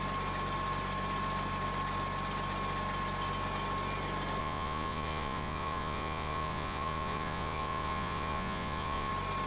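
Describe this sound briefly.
Compact Case hydrostatic tractor's engine running steadily while it drives a front-mounted Rinieri hydraulic sickle bar trimmer hedging grapevines, with a steady high-pitched whine over the engine.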